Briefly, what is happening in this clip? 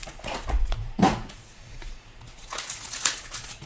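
Trading-card pack wrappers crinkling and tearing open by hand, with cards rustling as they are handled, in irregular bursts loudest a few times through the stretch.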